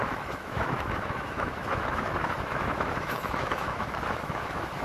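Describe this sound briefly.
Passenger train running along the rails, a steady noise of wheels and moving air heard from on board.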